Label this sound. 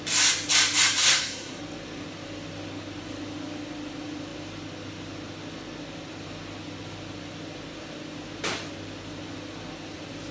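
espresso machine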